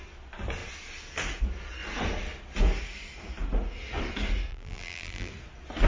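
Footsteps climbing wooden stairs, with a thudding knock at about every step, roughly one every three quarters of a second. Two knocks are louder, one near the middle and one near the end.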